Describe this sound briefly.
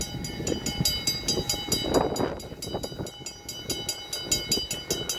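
A rail vehicle running on the track: a steady rumble with irregular knocks from the wheels, over a fast, even ticking.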